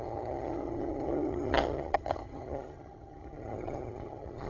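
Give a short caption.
Lada Niva's four-cylinder engine running at low revs as the 4x4 crawls past and away along a rough track.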